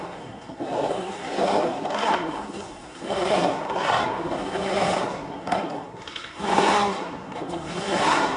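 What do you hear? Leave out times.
Pole lathe turning a wooden handle.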